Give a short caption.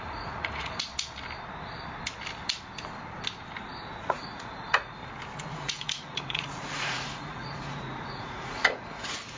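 Hand tools working on a motorcycle engine: scattered clicks, taps and scrapes of a ratchet and wrench on bolts and metal.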